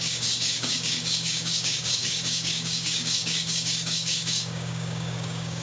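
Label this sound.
sandpaper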